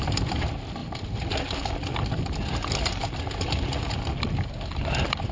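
Mountain bike riding fast down a dirt trail: a steady rough rumble of wind and tyres on dirt, with the bike rattling and clicking over bumps and a sharp clack near the end.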